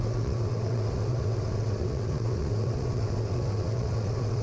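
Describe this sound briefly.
Loud, steady cockpit noise of a US Air Force A-10 Thunderbolt II with its turbofan engines running: a deep, unchanging hum under an even hiss.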